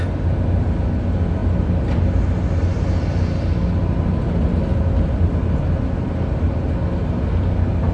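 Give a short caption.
Steady low drone of a ship's engine machinery running.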